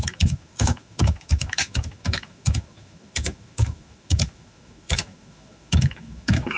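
Computer keyboard being typed on: irregular keystrokes in short runs with brief pauses between them, as words are entered one by one.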